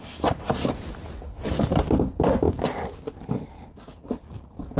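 The plastic left-side engine cover of a CFMOTO CForce 500 ATV being worked loose and pulled off: a run of plastic clicks, knocks and rubbing, with one sharp snap about four and a half seconds in.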